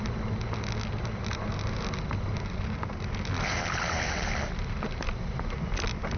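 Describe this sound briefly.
Steady low rumble of a vehicle moving along a street.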